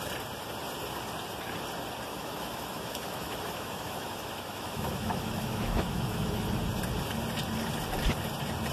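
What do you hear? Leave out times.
Steady rain falling, an even hiss with no letting up.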